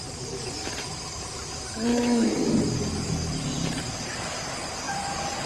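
Insects keep up a steady high chirring, with a brief louder pitched call about one and a half seconds in.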